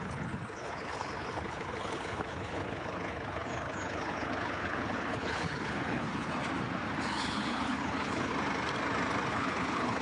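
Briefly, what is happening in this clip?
Steady noise of road traffic passing nearby, with no clear single vehicle standing out.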